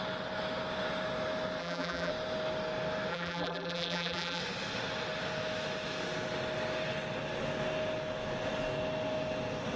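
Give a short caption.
Boeing 767's twin jet engines running at taxi power as the airliner taxis and turns onto the runway.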